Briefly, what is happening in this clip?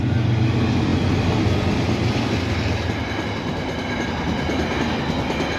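Level crossing alarm bell ringing in rapid, even strokes while General Electric DXC-class diesel-electric locomotives rumble closer, the rumble growing steadily.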